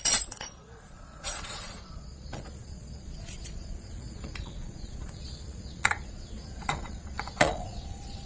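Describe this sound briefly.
Short metallic clinks and clicks of hand work on a motorcycle's stock 35-tooth steel rear sprocket and its bolts as it is unfastened and taken off the hub.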